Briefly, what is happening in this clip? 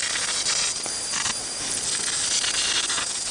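Benchtop bandsaw cutting a curved profile in a wooden frame-saw arm: a steady hiss of the blade through the wood, swelling briefly a few times as the cut goes on.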